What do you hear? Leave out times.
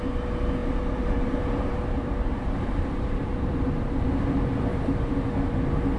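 A JR E231 series electric train (motor car MoHa E230-560, non-retrofitted Mitsubishi IGBT-VVVF equipment) running at speed, heard on board.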